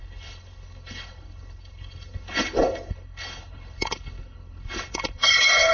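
Soft strokes about twice a second, a heavy knock about two and a half seconds in, a few sharp clicks, then a metal object struck hard and ringing like a bell, fading over about a second and a half near the end.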